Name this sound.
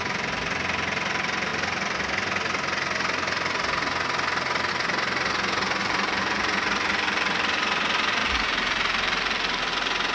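engine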